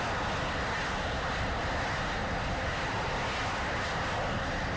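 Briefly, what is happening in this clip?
Firefly Alpha rocket stage firing its engines in a static hotfire acceptance test: loud, steady rocket exhaust noise without a break.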